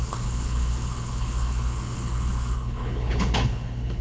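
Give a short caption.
A long draw on a sub-ohm e-cigarette with an Orchid V6 atomizer.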